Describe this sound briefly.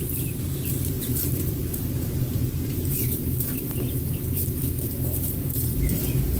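Young quail chicks peeping faintly and pattering about on wood-shaving bedding.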